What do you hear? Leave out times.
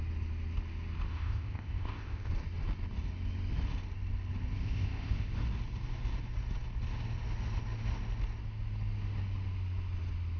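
Sport motorcycle engine running while riding along, a low steady drone that rises and falls a little in pitch with the throttle.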